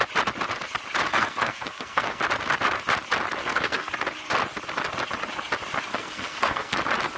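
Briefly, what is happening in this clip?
A moving passenger train: the continuous rumble and rattle of the wheels and carriage on the track, mixed with rushing wind.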